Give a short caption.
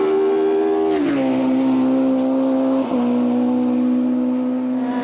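Racing car engines at full throttle, accelerating hard out of a hairpin and up the hill.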